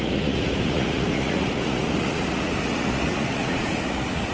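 Sea surf breaking on a rocky shore: a steady rushing noise, with no single crash standing out.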